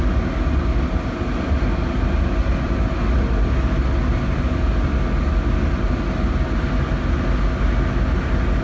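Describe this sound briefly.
Steady low background rumble with a faint steady hum and no distinct events.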